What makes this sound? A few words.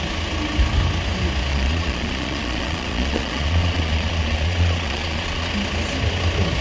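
vehicle engine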